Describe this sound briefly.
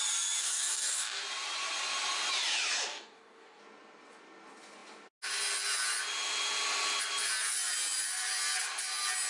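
Angle grinder grinding metal, a loud high whine whose pitch wavers under load.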